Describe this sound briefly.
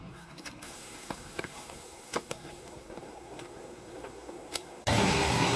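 A kitchen knife cutting bitter melon, heard as a few soft clicks.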